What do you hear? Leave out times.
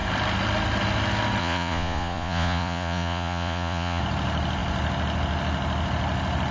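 Ghazi tractor's diesel engine running steadily under heavy load as it pulls an overloaded sugarcane trolley, heavy enough that the front wheels rise off the ground.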